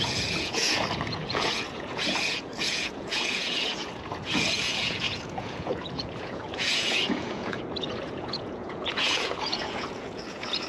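Small waves lapping and slapping against the hull of a small boat, in irregular splashy surges.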